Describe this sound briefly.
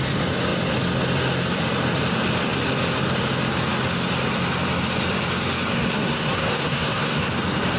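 Kazan Ansat helicopter running on the ground with its main rotor turning: the steady, high whine of its twin Pratt & Whitney PW207K turboshaft engines over the rush of the rotor.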